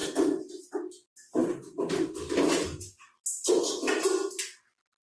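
Four irregular bursts of rustling, scuffing noise in a small echoing space, each up to about a second and a half long, dying away about a second before the end.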